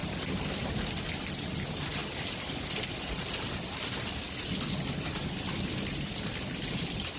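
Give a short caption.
Strong wind blowing steadily, with gusts buffeting the microphone into a low rumble.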